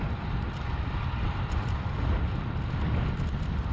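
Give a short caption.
Wind buffeting the microphone of a camera on a moving road bicycle: a steady, low rumble.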